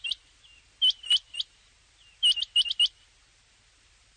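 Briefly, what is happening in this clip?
Rain quail calling.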